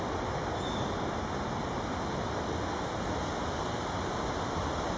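Steady, even rushing background noise with no distinct taps or calls, and a faint short high note about half a second in.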